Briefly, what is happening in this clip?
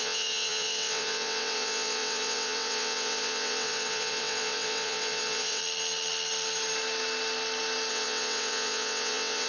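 Electric power tool motor running at a steady speed with a constant whine, while a small piece of stone is held against it to cut and shape it.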